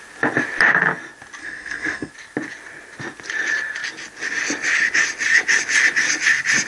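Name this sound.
sandpaper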